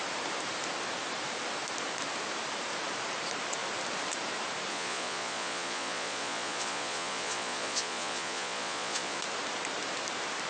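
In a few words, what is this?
rain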